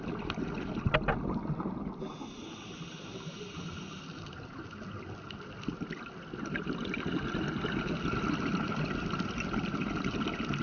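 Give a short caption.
Scuba diver breathing through a regulator underwater.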